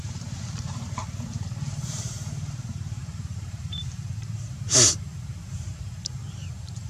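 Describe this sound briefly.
A steady low rumble runs throughout.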